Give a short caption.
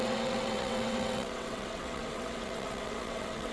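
Steady mechanical hum with a few fixed pitched tones.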